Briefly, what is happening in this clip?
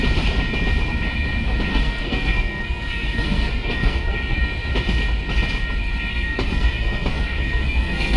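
Freight train cars, boxcars and covered hoppers, rolling past close by at a grade crossing with a continuous steady rumble of wheels on rail.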